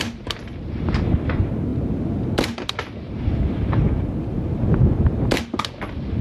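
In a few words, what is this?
rifle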